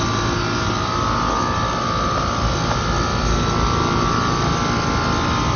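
An outdoor air-conditioner condenser unit running: a steady hum with a thin, constant whine over a low rumble.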